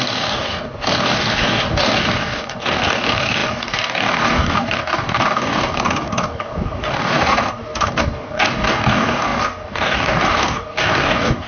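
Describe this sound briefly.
An electric wood lathe runs with a steady motor hum while a hand-held gouge cuts the spinning wood blank, a rough hiss of shavings being peeled off.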